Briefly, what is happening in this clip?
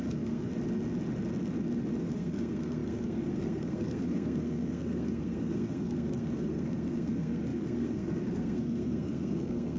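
Boeing 737-800 cabin noise in flight, heard from inside the cabin: a steady low drone of its CFM56 jet engines and the air rushing past the fuselage, unchanging throughout.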